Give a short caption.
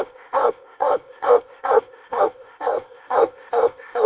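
Young coon hounds, a black and tan and a redbone, barking treed at the foot of a tree.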